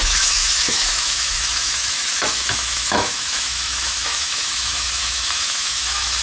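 Corn-flake-breaded catfish fillet sizzling in butter and oil in an uncovered frying pan, a steady hiss. A few sharp clinks of cookware come through it, the loudest about two and a half seconds in.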